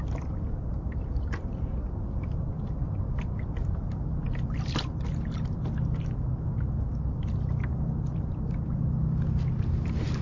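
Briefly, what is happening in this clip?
Small boat under way across open water: a steady low motor hum, with water splashing and ticking against the hull.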